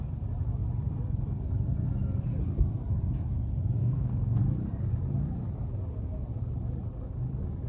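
Low, steady rumble of vehicle engines and street traffic, with faint crowd voices underneath.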